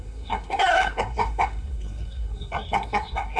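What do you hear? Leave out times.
Chickens clucking.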